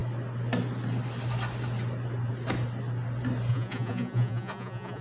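Banana-oat pancake cooking in a non-stick frying pan: faint, scattered ticks and small pops from the hot pan, about one a second, over a steady low hum.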